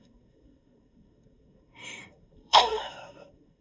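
A person sneezes once, about three seconds in: a short breath in, then a sharp, explosive burst with a voiced tail that falls in pitch.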